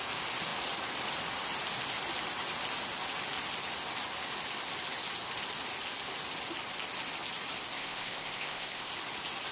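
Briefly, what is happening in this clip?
Heavy rain falling steadily: a dense, even hiss of downpour with no let-up.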